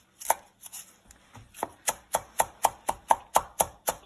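Knife chopping fresh parsley on a wooden cutting board: a few scattered strikes, then a steady run of about four chops a second from about two seconds in.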